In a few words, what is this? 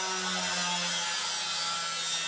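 angle grinder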